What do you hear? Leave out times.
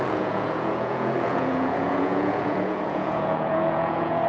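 Chevrolet Corvette V8 and Nissan GT-R twin-turbo V6 accelerating hard side by side down a drag strip.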